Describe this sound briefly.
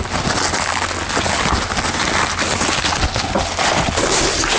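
Clear plastic bag crinkling and rustling as it is handled and pulled off a fabric sewing-machine cover.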